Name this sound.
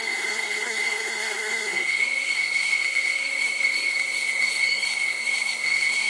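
carpet cleaner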